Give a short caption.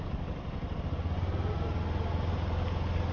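Motorcycle engine running with a steady low rumble as the bike rolls slowly through shallow floodwater.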